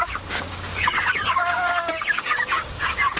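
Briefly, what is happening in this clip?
A flock of young Barred Rock chickens clucking and chattering continuously, many short calls overlapping, while they forage on grass.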